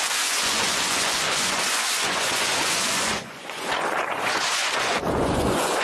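Skis sliding and scraping over a snow piste with a steady hiss, mixed with wind buffeting the camera microphone. The hiss drops briefly about three and a half seconds in, and a low rumble of wind comes in near the end.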